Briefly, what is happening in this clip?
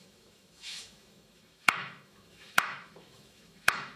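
Kitchen knife slicing king oyster mushrooms on a wooden cutting board.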